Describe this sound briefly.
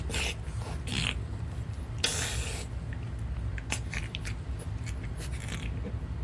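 Two French bulldogs play-wrestling, mouthing and chewing at each other with short noisy breaths and snuffles.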